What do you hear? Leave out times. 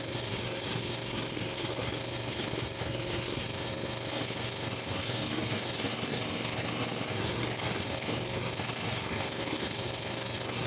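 Tour motorboat's engine running steadily as the boat cruises along the river.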